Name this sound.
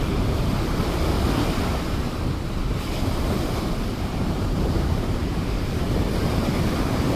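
ocean waves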